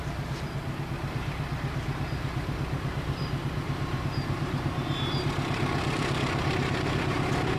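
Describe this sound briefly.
Diesel locomotive approaching.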